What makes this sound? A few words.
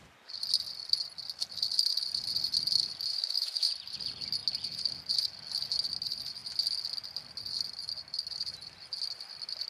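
insect trill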